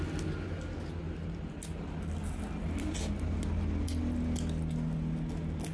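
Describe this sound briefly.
Close-miked eating of chili-salt roast duck: crisp bites, wet chewing and the tearing of duck meat and skin, with many sharp mouth clicks.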